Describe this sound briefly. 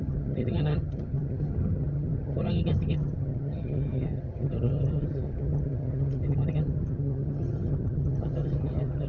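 Steady engine and road rumble of a moving car, heard from inside the cabin, with indistinct voices breaking in now and then.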